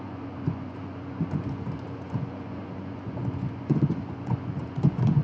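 Keystrokes on a computer keyboard: scattered clicks that come in quick flurries about three and a half seconds in and again around five seconds in, over a steady low hum.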